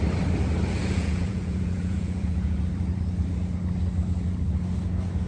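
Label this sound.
sea waves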